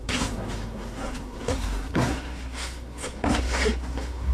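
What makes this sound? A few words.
painter's tape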